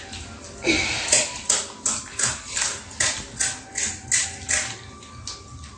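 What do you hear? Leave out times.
Close chewing of crisp panipuri shells.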